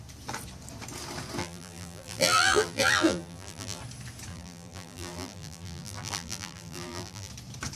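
A fine-tip ink pen scratching lightly across a trading card as lines are drawn, over a steady low hum. About two and a half seconds in, two short, loud, voice-like sounds with falling pitch, one right after the other.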